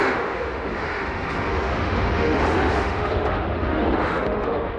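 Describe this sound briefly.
Eurofighter Typhoon's twin EJ200 turbofans running at takeoff power with afterburner, a loud jet noise with sharp crackles through the takeoff run.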